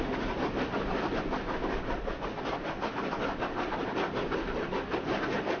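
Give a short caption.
Steam locomotives 3016 and 3642 double-heading up the grade, heard from a carriage close behind: a fast, steady run of exhaust beats mixed with wheel and rail noise. Wind buffets the microphone at the open window.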